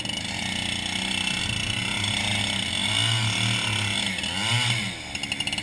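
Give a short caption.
Chainsaw running hard as it cuts through thick lake ice.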